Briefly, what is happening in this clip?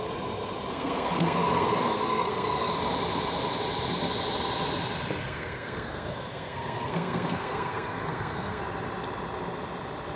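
Radio-controlled model tractors running across several cuts. First a drive whine rises and falls with speed.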